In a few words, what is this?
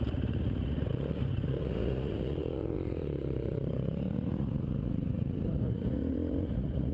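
motorcycle engine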